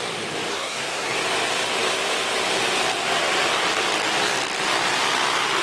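A full gate of motocross bikes revving hard together at the start and accelerating off the line as a pack, the engine noise getting louder about a second in.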